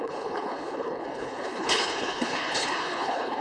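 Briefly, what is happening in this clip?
Arrows striking straw target bosses.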